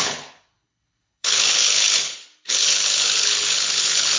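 Impact wrench hammering on a dirt bike's flywheel nut: two short blips, then a burst of about a second, then a longer run of about three seconds as it breaks the nut loose. The nut was set with red Loctite and tightened far more than needed.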